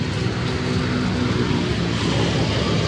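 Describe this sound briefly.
Steady low rumble of road traffic, with a motor vehicle passing by.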